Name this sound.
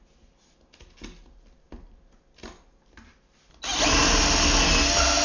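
drill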